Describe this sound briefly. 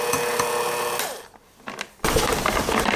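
Electric hand mixer running steadily with a constant motor whine, its beaters whipping egg whites into stiff, glossy meringue in a glass bowl.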